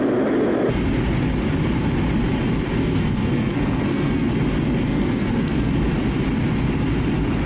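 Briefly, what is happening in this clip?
Steady jet airliner cabin noise in flight, a loud, even rush with the engines running.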